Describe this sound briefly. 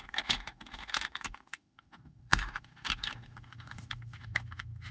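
Plastic clicks and rattles of a phone mount being handled: the holder taken off its vent clip and its ball joint pressed into a suction-cup dash base.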